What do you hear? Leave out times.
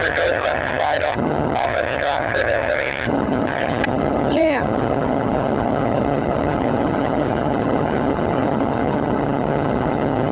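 Diesel locomotive idling loudly and steadily close by.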